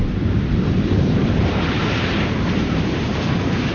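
Boeing 787-9 on landing approach with its Rolls-Royce Trent 1000 engines running, passing close. The loud jet roar and rumble build over the first second and stay loud, with a hissing whine strongest about two seconds in.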